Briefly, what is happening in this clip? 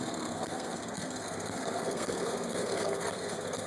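Old Maytag wringer washing machine running, its agitator churning a load of clothes in water, with a steady mechanical drone and regular clacks.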